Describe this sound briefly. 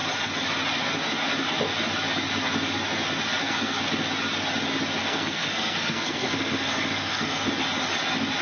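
Band sawmill running steadily, its vertical blade cutting through logs and slabs.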